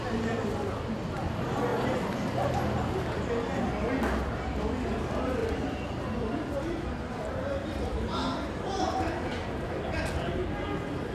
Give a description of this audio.
Early evening walk through Old Havana in the direction of El Capitolio.